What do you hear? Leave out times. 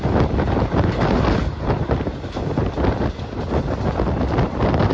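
Wind buffeting the phone's microphone: a loud, uneven rushing rumble that rises and falls in gusts.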